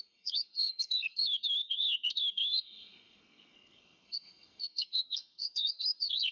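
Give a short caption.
House sparrows chirping.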